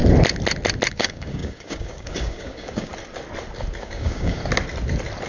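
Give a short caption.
Airsoft gunfire.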